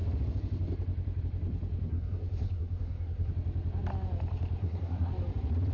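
Polaris RZR side-by-side's engine running loudly at idle, with a fast, even throb. A little before the end it steps up to a steadier, slightly higher note.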